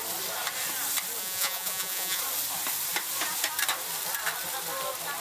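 Egg mixture sizzling steadily on a large flat wok, while two metal spatulas scrape and clack against the pan many times as they toss and chop it.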